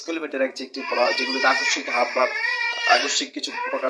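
A baby crying in one long, wavering, high-pitched wail for about two seconds, starting about a second in, over a man's speech.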